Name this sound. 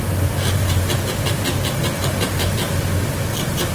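felting needle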